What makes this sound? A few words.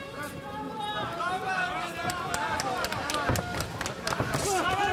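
horn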